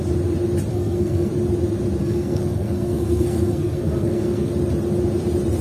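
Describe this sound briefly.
Steady rumble of a moving train heard from inside the carriage, with a constant low hum and a few faint clicks.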